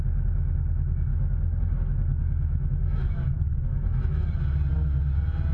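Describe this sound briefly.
A motor vehicle's engine running steadily, its pitch rising and falling a little now and then.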